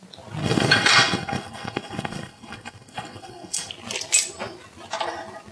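Clatter and clicks of metal parts being handled: a homemade aluminium push-push latch moved about, with one sharp click about half a second in, then three lighter clicks spaced over the following seconds.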